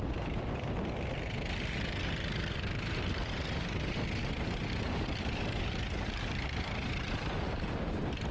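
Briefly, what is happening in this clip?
Go-kart running at speed on a wet track, heard from a camera mounted on the kart.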